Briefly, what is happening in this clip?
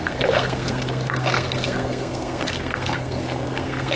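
Kayak paddling.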